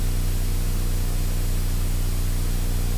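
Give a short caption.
Beechcraft Bonanza's piston engine and propeller at climb power, the propeller set to 2500 rpm, heard as a steady low drone under an even hiss.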